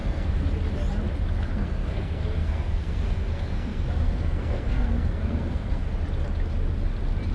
The Stade, Folkestone, Regno Unito - GG FolkestoneFishMarket-190524-h15